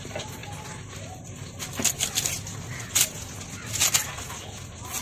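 Shallots being cut against the edge of an upright iron floor blade (bonti): a few crisp, sharp crunches, the loudest about three and four seconds in, with faint animal calls in the background.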